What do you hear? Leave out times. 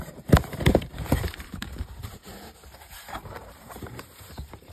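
Irregular knocks, taps and rustling from packaging being handled as potted plant seedlings are unpacked from a parcel.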